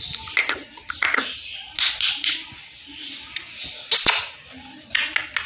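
A dozen or so sharp, irregular clicks and taps, some in quick pairs, with the loudest pair about three and a half seconds in.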